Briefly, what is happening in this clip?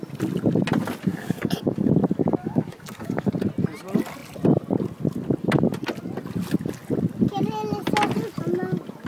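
Wooden rowboat being rowed: a string of short knocks from the oars working in their oarlocks, with water splashing around the blades.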